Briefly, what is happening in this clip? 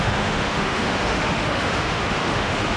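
Steady rush of a river flowing over shallow rapids.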